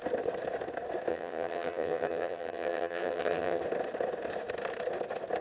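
Underwater creek ambience recorded beside a crayfish trap: a steady, muffled water noise with many faint crackles and clicks scattered through it.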